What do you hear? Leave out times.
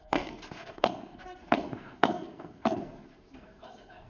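Padel rallies: a string of sharp, irregular knocks from paddles striking the ball and the ball hitting the glass walls and court.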